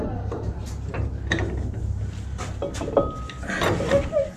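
Scattered metal clanks and knocks as streetcar brake rigging and brake shoes are handled and worked into place, with a thin metal-on-metal scraping squeal from a little past halfway to the end.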